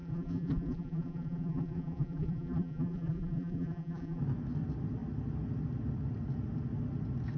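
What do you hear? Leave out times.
Steady, loud cabin roar of an Airbus A330's Rolls-Royce Trent 700 engines and the airflow over the fuselage, heard from a window seat during the climb out through cloud. A faint high whine runs under it for part of the time.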